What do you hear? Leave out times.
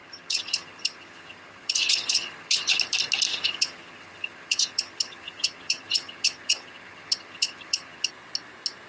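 Light, sharp clicks over a quiet background.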